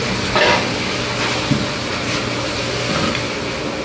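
Meat sizzling on a grill over glowing charcoal embers, with one brief clatter about half a second in.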